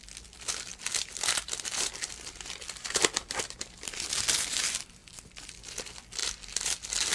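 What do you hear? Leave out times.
Plastic wrappers of basketball trading-card packs crinkling and tearing as packs are ripped open, with the cards handled and shuffled.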